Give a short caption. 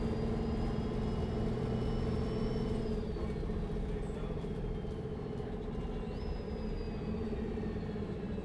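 Neoplan N4516 Centroliner Evolution city bus heard from inside the cabin while driving.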